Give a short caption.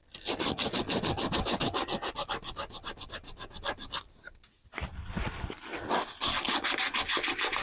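Hand sanding of a knife's wooden handle clamped in a vise.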